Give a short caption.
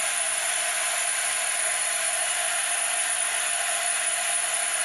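CNC machining center's automatic tool change.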